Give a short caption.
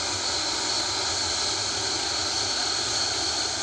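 Avro RJ100's four turbofan engines running at low power as the airliner taxis after landing: a steady jet whine over a constant rush of noise.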